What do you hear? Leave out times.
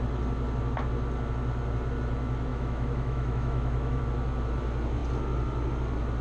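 Steady low mechanical hum of a running fan.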